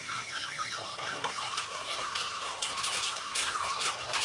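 Stepper motors of a CNC 3018 engraver driving the laser head, whining in short rising and falling tones as the axes speed up and slow down between moves, with a few faint ticks near the end.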